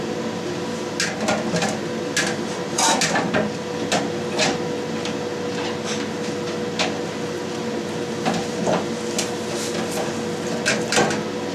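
Handling clatter: a plastic press weight and cheese mould knocking against a stainless-steel water bath and pans as they are lifted out, about a dozen separate knocks and clicks, loudest about three seconds in, over a steady hum.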